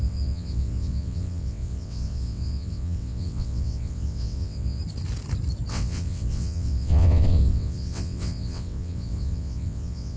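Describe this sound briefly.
Outdoor field ambience: a steady low rumble and a faint high drone.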